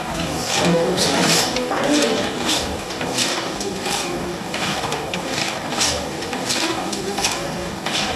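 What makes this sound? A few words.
spinning wheel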